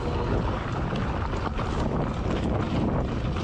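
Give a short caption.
Mountain bike riding down a rough, rocky trail: wind rushing on the microphone over a steady clatter of knocks and rattles from the bike and its tyres on rocks and loose ground.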